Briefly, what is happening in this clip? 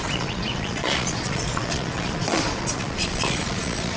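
Tennis ball hit back and forth in a rally.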